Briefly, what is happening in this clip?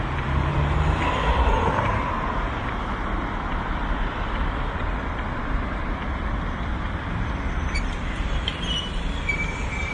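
City road traffic: motor vehicles running and passing on a street, a steady mix of engine rumble and tyre noise.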